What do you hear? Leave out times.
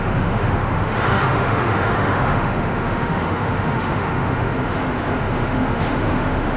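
Steady low rumble of a car ferry's engines and machinery, heard from inside the passenger deck.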